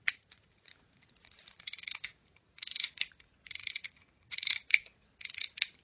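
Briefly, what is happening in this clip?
Pre-war Meccano clockwork motor being wound with its key.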